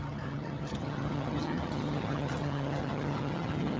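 Steady, even rushing background noise with no clear source, with a faint voice briefly about halfway through and again near the end.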